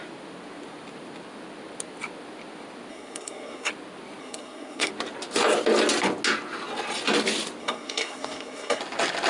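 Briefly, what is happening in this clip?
Corrugated cardboard sheets being handled on a tabletop: sliding, scraping and rustling in scattered bursts.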